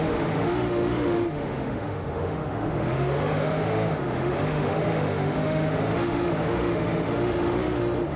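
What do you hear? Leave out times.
Steel-block V8 of a dirt late model at racing speed, heard from a camera mounted on the car.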